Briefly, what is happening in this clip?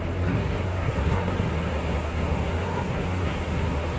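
Kobelco 200-class crawler excavator's diesel engine running steadily as the machine travels on its steel tracks, with a continuous rumble and rattle of the tracks.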